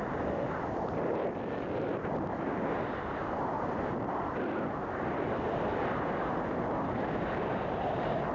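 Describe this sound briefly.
Loud, steady rush of wind over the camera microphone during a fast downhill ride on snow, mixed with the hiss and scrape of a snowboard carving through the snow.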